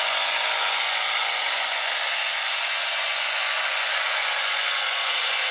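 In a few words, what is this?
tractor engine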